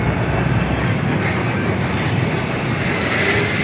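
Steady low rumble of road traffic, buses and motorbikes passing close by.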